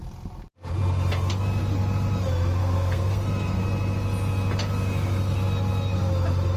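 JCB backhoe loader's diesel engine running steadily, heard close up from the machine; it starts abruptly just under a second in, after a short break in the sound.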